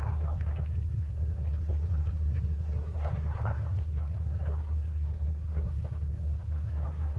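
Small waves lapping and splashing softly at the sea's edge in irregular little clusters, over a steady low rumble.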